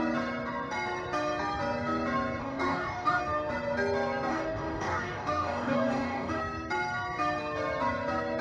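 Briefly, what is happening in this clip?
A ring of eight church bells sounding in change ringing, one bell striking after another in unbroken rows. The back six are 1913 Warner bells and the two trebles were added in 2002.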